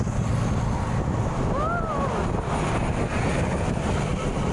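Steady road and engine noise from riding along in traffic. A short tone rises and falls about one and a half seconds in, and the sound cuts off abruptly near the end.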